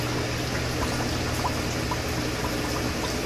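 Aquarium water bubbling and trickling from an air-driven sponge filter, with small bubble pops scattered throughout, over a steady low hum.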